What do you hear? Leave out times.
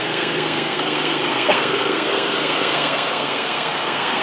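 Steady outdoor background noise with a low hum running under it.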